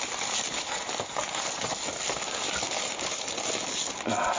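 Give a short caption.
Clear plastic bag crinkling as it is handled and paper decal sheets are slid in and out of it: irregular crackling throughout.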